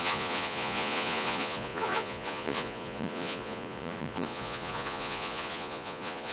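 Ice poured from a sack into a drum cooler: a continuous clattering rush for about two and a half seconds. It is followed by a few sharp clinks and crunches as the ice chunks are pushed level by hand.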